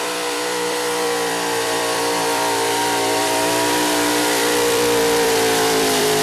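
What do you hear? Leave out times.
Gas V8 pickup truck engines running at high revs under full load while pulling a sled, the pitch wavering up and down as they bog and recover.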